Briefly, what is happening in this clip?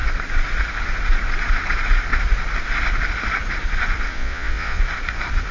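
Muffled rumble and rustling from a GoPro HERO3 strapped to a moving dog's head: the camera rubbing and jostling as the dog walks, with an uneven hiss.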